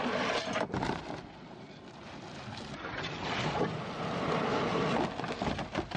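Old asphalt shingles being scraped and pried off wooden roof boards with a long-handled shovel: continuous crackling, tearing and scraping, with a few sharp cracks.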